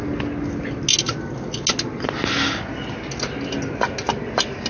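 Scattered light clicks and taps, with a short soft scrape about midway, from a hand handling a rusted, cracked front brake dust shield around a bare wheel hub.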